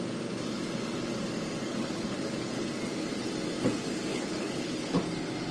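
Aquarium aeration running steadily: an air pump's hum with the hiss of a bubble curtain rising through the water. Two brief soft knocks come about three and a half and five seconds in.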